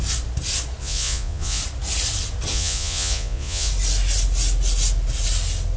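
Silicone pastry brush scrubbing a gritty baking soda and dish soap paste across a glass induction cooktop, in quick, irregular strokes about two to three a second.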